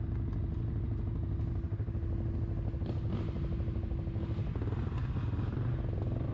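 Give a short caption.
Quad bike (ATV) engine running steadily at cruising speed on a dirt track, with a steady whine over the low engine note and the machine rattling over the bumps.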